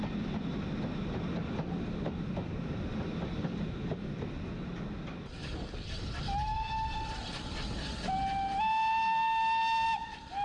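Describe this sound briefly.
Steam train running, with steady rumble and rail clatter.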